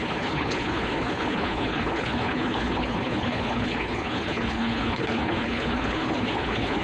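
Soupy sautéed pechay and sardines simmering in a wide metal pan: a steady bubbling hiss, with a few light clicks, the clearest about five seconds in.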